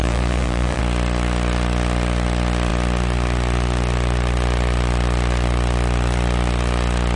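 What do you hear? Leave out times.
Steady electrical hum with many evenly spaced overtones, over a hiss.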